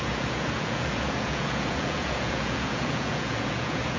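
Several water-damage drying machines, carpet air movers and dehumidifiers, running together: a steady rush of blown air over a constant low motor hum.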